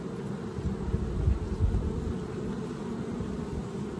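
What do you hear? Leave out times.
Honeybees buzzing in a steady, dense hum around a hive being worked, a colony stirred up by the frame pulling.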